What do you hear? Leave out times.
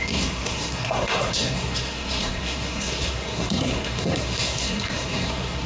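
Scattered light knocks and clinks on a tabletop, the last two as a shrink-wrapped pack of small plastic drink bottles is set down.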